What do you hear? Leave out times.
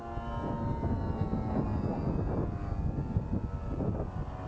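Nitro glow engine of a radio-controlled model airplane buzzing in flight, its pitch drifting slowly as the plane moves about the sky, with wind noise on the microphone underneath.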